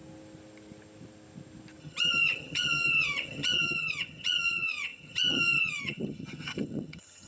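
A hawk calling: five loud, harsh calls a little under a second apart, each dropping slightly in pitch at its end.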